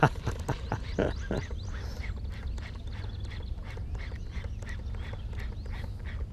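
Cast with a baitcasting rod and reel: sharp clatter at the start as the rod swings, a knock about one and a half seconds in as the lure lands, then a long run of short, evenly spaced sounds, about three a second, while the lure is reeled in. A steady low rumble sits underneath.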